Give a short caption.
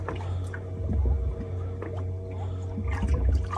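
Small waves lapping and slapping irregularly against a boat's hull, over a steady low hum.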